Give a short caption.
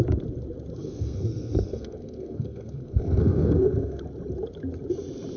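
Scuba diver breathing underwater through a regulator: a hissing inhale.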